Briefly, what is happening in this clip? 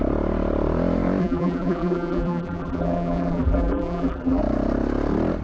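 2022 Yamaha YZ450F's 450 cc four-stroke single-cylinder engine under way off-road.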